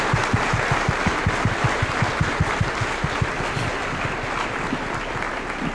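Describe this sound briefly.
Audience applauding, the clapping slowly thinning.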